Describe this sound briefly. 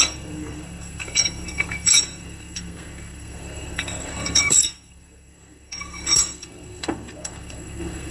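Steel tools and small valve parts clinking against the cylinder head of a WD615 truck diesel engine during valve-train reassembly.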